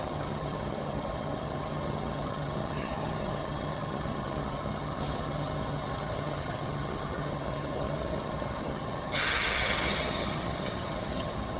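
Enshu Railway No. 1003 electric train standing at the platform with a steady hum from its equipment. About nine and a half seconds in comes a sudden loud hiss of air from its brakes that fades over about a second, the brakes being released just before it departs.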